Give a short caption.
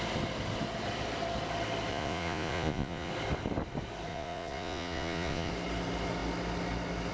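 2004 Trane Odyssey outdoor HVAC unit (model TWA090A300FA) running, its condenser fan and compressor giving a steady hum with a fast low pulsing.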